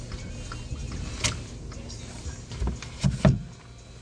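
Low, steady rumble inside a car's cabin, with a sharp click about one and a half seconds in and a few heavy low thumps near the end.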